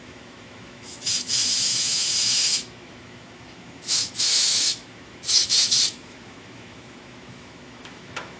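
Compressed-air blow gun hissing as it blasts air through the open valve and brass tube of a propane torch head, to clear a clogged nozzle. It comes in bursts: two short puffs, then a long blast of over a second, then two quick blasts, then three short puffs.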